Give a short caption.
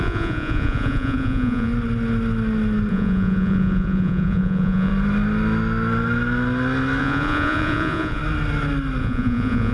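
Suzuki GSX-R750 K1 inline-four sportbike engine under hard track riding. The note rises.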